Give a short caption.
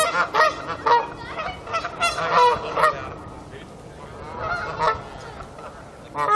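Canada geese honking repeatedly, the calls coming in quick overlapping runs.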